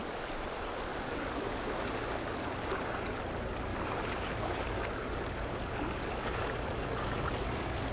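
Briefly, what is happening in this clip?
Shallow spring creek running over cobbles: a steady rush of water.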